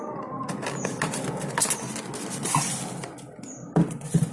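Handling noise as the phone box and its accessories are tidied up on a wooden desk: rustling with scattered clicks and knocks. The loudest is a sharp knock about four seconds in, followed by a few smaller taps.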